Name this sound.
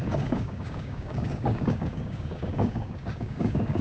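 footsteps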